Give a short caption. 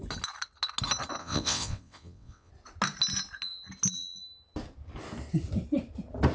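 Metal plumbing fittings (elbow joints and hose connectors) clinking against each other as they are rummaged out of a cardboard box and handled, in three short clusters of ringing clinks. Later comes a longer stretch of rustling and knocking.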